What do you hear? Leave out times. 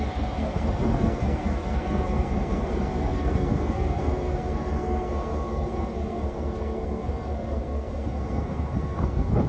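NSW 42-class diesel-electric locomotive 4204 running slowly past with a steady low engine throb.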